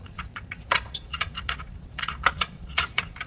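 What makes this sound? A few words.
ratchet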